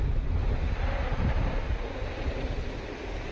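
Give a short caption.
Wind buffeting the microphone of a camera moving fast down a dirt mountain-bike trail, mixed with the low rumble of a mountain bike's tyres on packed dirt. The noise is loud and steady and drops out briefly a few times.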